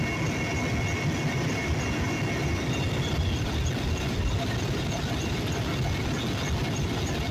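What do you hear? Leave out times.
Helicopter in flight, heard from inside the cabin: a loud, steady rumble of engines and rotor with a thin, steady high whine over it.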